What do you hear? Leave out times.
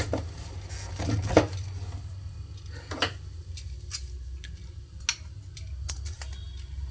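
Hands working the cable connectors off the terminals of an APC Back-UPS 600's battery and shifting the battery in its plastic case: scattered sharp clicks, scrapes and knocks.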